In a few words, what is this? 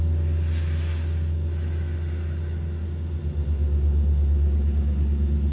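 drone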